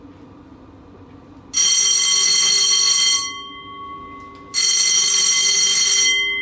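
Ship's general alarm ringing in two loud bursts of about a second and a half each, a little over a second apart, the second fading out near the end. It is the abandon-ship alarm calling all crew to the muster station.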